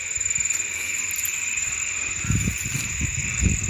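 Steady hiss of heavy rain at night, with a constant high insect chorus under it. From about two and a half seconds in come irregular low thuds from the phone being handled while walking on the wet ground.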